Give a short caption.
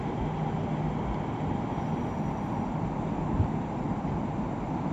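A train at a station platform.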